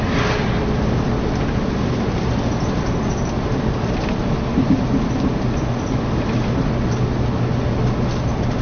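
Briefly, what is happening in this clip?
Heavy-truck-based motorhome driving, its engine and road noise a continuous low rumble.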